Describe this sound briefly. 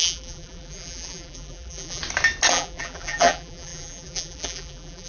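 Felt-tip marker caps clicking off and on, with markers and paper being handled on a cutting mat.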